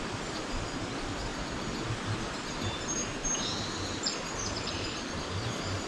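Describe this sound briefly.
Steady rush of a shallow stream flowing over a riffle.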